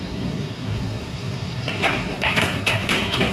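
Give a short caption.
A cat clawing and pawing at a round corrugated-cardboard scratcher.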